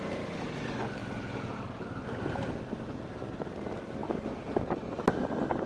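Motorcycle running along a gravel track, with wind buffeting the helmet microphone. Tyres crunch over loose stones, and short knocks and clatters of gravel grow busier from the middle on.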